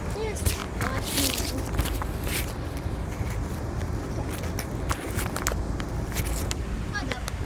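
Handling noise from a handheld phone: scattered rustles, scrapes and knocks over a steady low rumble, with faint voices in the background.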